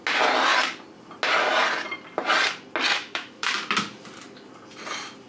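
Kitchen knife blade scraping diced carrot across a plastic cutting board onto a plate, in three long scraping strokes, followed by a few clicks and knocks as the board and knife are set down.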